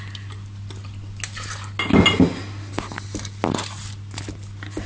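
Banana bread batter being scraped out of a glass mixing bowl into a metal loaf pan: a few separate clinks and knocks of a utensil against the bowl and pan, the loudest pair about two seconds in.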